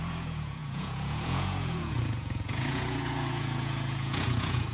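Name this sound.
ATV engine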